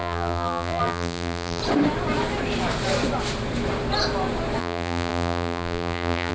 Aly., Ln., Wenzhou St., Da’an Dist. - Traditional Market
the traditional markets, Small alley